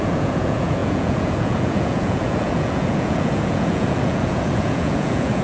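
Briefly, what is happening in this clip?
Pacific surf breaking and washing steadily onto a sandy beach, a continuous rushing wash of noise, with wind rumbling on the microphone.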